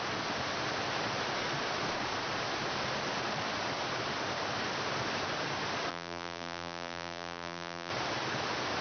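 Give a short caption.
Waterfall cascading down rock ledges: a steady, even rush of falling water that never lets up.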